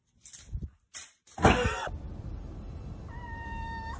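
A loud, sudden burst about one and a half seconds in, then a domestic cat's steady, even-pitched meow near the end over a low hum.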